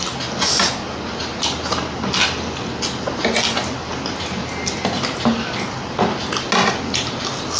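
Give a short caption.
Close mouth sounds of a person eating rice by hand.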